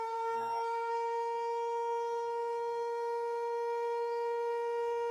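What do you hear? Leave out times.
American Signal Corporation T-128 tornado siren sounding a wail.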